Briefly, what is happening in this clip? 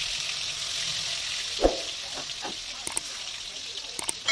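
Spice-coated fish pieces sizzling as they fry in hot oil in a metal kadai, with a few sharp knocks of a metal utensil against the pan.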